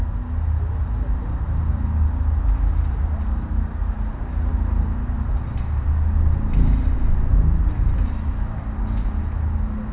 construction site, inside pvc pipe
urban rumour filtered through a pvc pipe found in a construction site. some nearby guards got curious and eventually kicked the recordist out of there...
Madrid, Spain, November 2010